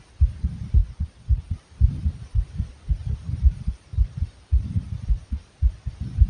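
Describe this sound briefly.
Rapid heartbeat after jumping jacks, heard as repeated low thumps picked up at the chest.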